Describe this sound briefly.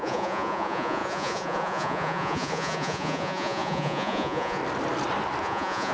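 Steady noise of highway traffic passing close by, including tractor-trailers.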